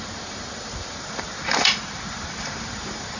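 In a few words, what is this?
flintlock lock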